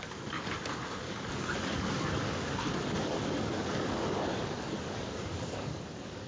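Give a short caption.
Brick and masonry wall collapsing under a demolition excavator: a long rumbling crash of falling brick and debris.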